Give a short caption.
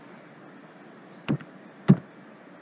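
Computer mouse and keyboard clicks: scattered single clicks.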